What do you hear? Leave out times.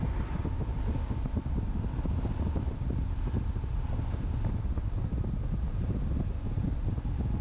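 BMW R1150GS flat-twin boxer engine running at road speed under heavy wind buffeting on the microphone.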